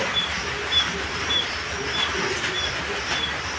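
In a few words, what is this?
chirp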